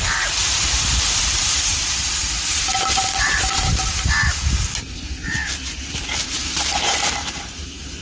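Cut potato fries sizzling in a pan of hot oil as they are lifted out with a wire skimmer after their first, par-cooking fry. The sizzling stops about four and a half seconds in, leaving a few light clicks as the fries are tipped into a clay bowl.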